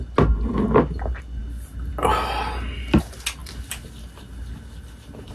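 A few sharp knocks and clicks, the loudest a little past two and a half seconds in, with a short swishing rustle just before it, over a low steady hum.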